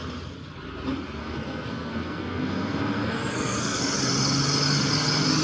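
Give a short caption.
Diesel engines of a UD Trucks dump truck and a backhoe loader working hard to free the truck from deep mud.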